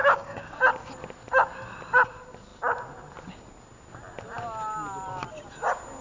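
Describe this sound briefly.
German Shepherd barking at the helper during bite-work agitation.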